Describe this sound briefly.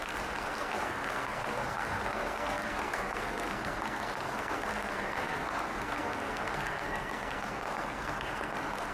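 Large audience applauding.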